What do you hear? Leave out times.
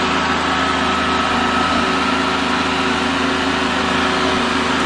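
Robot vacuum-mop running: a steady motor hum and whine with a constant rushing noise of suction.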